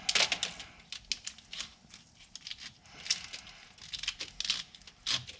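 Corrugated plastic wire loom being worked onto an engine wiring harness by gloved hands: irregular crinkling and clicking, with a sharper click near the end.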